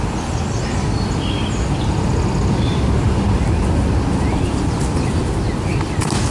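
Steady low outdoor rumble with a few faint high chirps, then one sharp thud about six seconds in as a person's body hits a concrete ledge while rolling over it.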